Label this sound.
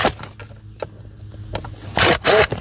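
handling noise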